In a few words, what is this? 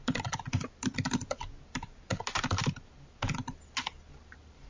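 keyboard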